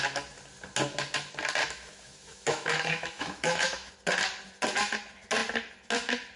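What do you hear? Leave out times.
Plastic pop tubes being stretched and bent, their corrugated ribs snapping open and shut in repeated runs of rapid clicks.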